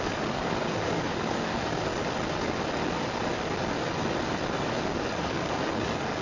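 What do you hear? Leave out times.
Steady rain falling: a continuous, even hiss with no single drops or breaks standing out.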